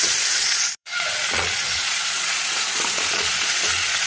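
Onion-tomato masala sizzling in oil in a frying pan while a spoon stirs and scrapes through it. The sound cuts out briefly about a second in.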